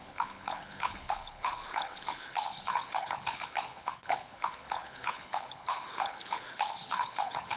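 Hooves of two horses clip-clopping at a walk on an asphalt road: sharp, irregular clacks several times a second. Over them, a high whistled call that falls and then holds repeats a few times.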